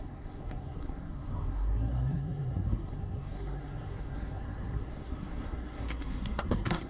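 Steady low rumble of engines in stopped city traffic, recorded by a dashcam. About one and a half seconds in, an engine revs up and settles as a vehicle pulls away. Near the end, a few sharp clicks come in quick succession.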